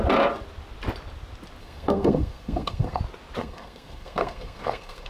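A handsaw's last stroke through a wooden board at the start, then a few sharp wooden knocks and clatters as the boards are handled. The loudest knock comes about two seconds in and another near four and a half seconds.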